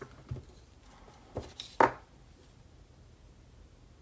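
A few soft taps and clicks of a roll of washi tape and paper being handled on a desk as the tape is unrolled and laid onto the planner page, with one sharper click about two seconds in.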